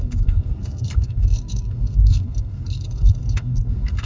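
A car driving slowly, heard from inside: a low, uneven rumble with frequent light rattling and jingling clicks.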